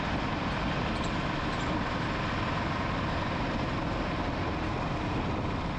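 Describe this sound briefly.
Steady wind and road noise from a motorbike riding through city traffic. A few short high-pitched beeps come through.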